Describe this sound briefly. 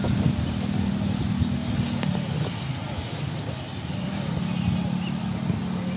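Rural outdoor ambience with faint insect and bird chirps, over a low steady hum that comes and goes in two stretches.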